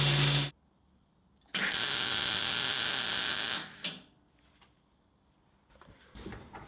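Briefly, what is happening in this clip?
Belt grinder running with a steady hum.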